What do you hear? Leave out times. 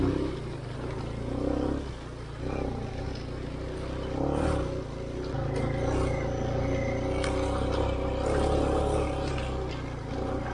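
Vehicle engine running steadily.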